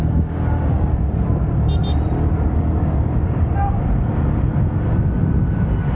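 Motor scooter riding along a road: steady engine and road noise, heaviest in the low rumble.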